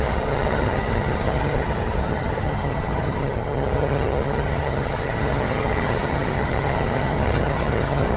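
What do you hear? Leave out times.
Car driving along a rough unpaved track, heard from inside the cabin: steady engine and tyre noise over the uneven surface.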